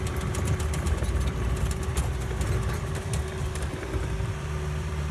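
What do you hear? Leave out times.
Compact excavator's diesel engine running steadily with a constant hydraulic whine, heard from the operator's seat while the machine carries a boulder in its bucket and thumb.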